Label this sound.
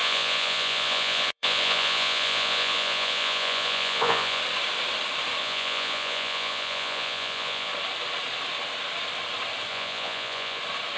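frying vegetables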